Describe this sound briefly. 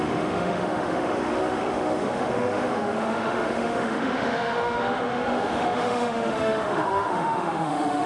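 Several vintage go-kart engines racing together, their pitches rising and falling as the karts brake and accelerate.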